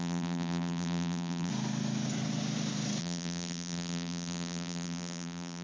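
Riding lawn mower's engine running at a steady pitch, growing fainter as the mower drives away.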